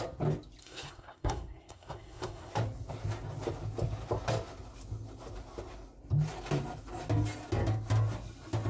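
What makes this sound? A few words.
dishwashing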